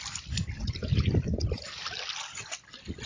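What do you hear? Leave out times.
Seawater sloshing and trickling in uneven surges.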